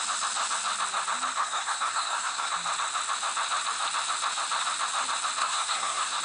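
Trix model light Mikado 2-8-2 steam locomotive's DCC sound decoder playing steady exhaust chuffs, about five a second, with a hissing steam sound, as the model runs at shunting speed.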